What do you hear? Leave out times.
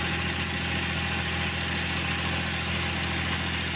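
Tractor engine running steadily, driving a capstan winch that reels in a seine-net rope.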